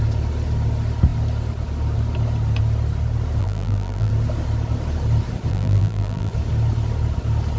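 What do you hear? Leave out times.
A boat's outboard motor running at idle speed through a no-wake zone, a steady low drone.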